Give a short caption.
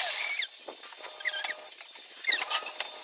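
Hand tools and aluminum window frame parts being worked on a concrete table.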